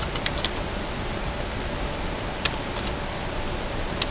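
A few faint computer keyboard key clicks over a low steady hiss: a small cluster in the first second, a single click about halfway, and two close together near the end.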